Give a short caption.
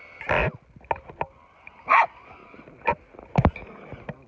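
Whine from the electric motors and gearboxes of a stock Tamiya Super Clodbuster RC monster truck, which has two 540 motors.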